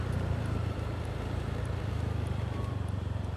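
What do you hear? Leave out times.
Motor scooter engine running steadily under way in street traffic, with road noise.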